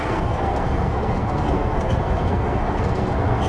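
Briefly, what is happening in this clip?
Diesel locomotive running under way, heard from inside its cab: a steady low rumble of engine and running gear.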